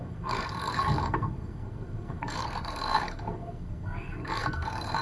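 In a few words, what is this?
ratchet wrench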